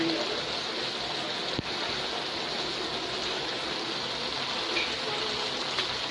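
Pan of cassava leaves simmering in its cooking liquid: a steady bubbling hiss, with one sharp click about one and a half seconds in.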